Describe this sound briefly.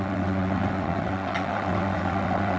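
Heavy diesel engine of earthmoving machinery running steadily.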